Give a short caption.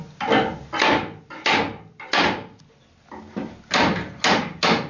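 Hammer blows on the wooden arm of a continuous-arm Windsor chair, knocking the arm up the spindles during dry assembly.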